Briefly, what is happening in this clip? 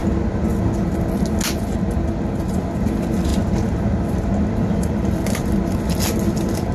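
Scattered crinkles and clicks of a small deck of game cards being opened and handled, over a steady low hum.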